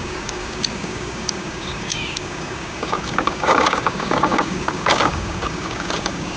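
Clattering and knocking of gear being rummaged in a plastic milk crate, a scatter of light clicks that turns into a dense run of knocks about three to five seconds in. A short, high, falling chirp sounds once, a little over one and a half seconds in.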